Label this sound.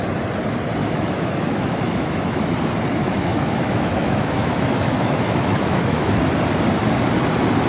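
stream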